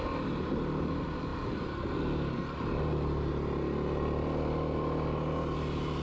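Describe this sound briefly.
A 2021 Kawasaki KLX300 dirt bike's single-cylinder four-stroke engine running under throttle while being ridden, its note wavering as the throttle changes.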